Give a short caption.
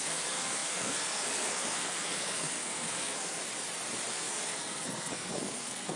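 Cyclone wind rushing through trees in a steady roar that swells in gusts, with wind buffeting the microphone.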